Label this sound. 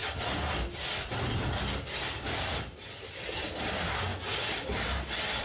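pigeon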